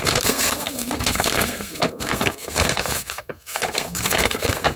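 Folded paper instruction leaflet being unfolded and flattened by hand: irregular crinkling and rustling of the paper.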